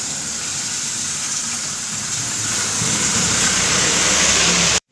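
An engine running steadily, growing a little louder about three seconds in and cutting off suddenly near the end.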